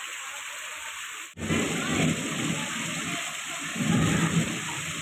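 Heavy rain falling and water running, a steady hiss. About one and a half seconds in it breaks off sharply and comes back louder, now with a deep, uneven rumble underneath.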